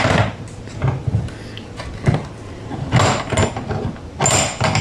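Slip-joint pliers working at the metal centre nut of a VCR's video head drum: a few sharp metallic clicks and scrapes as the jaws grip and twist, the loudest about three and about four and a half seconds in, the second with a brief ring.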